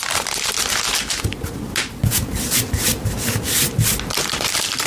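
Small clear plastic bag of ball bearings crinkling and rustling as it is handled, with many light clicks and taps.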